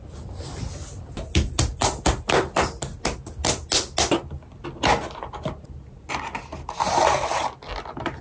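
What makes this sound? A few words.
hands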